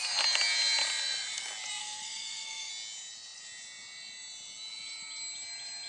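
Electric motor and propeller of a HobbyZone Sport Cub model plane whining as it passes close overhead, a high tone that is loudest about half a second in and then fades as the plane flies away.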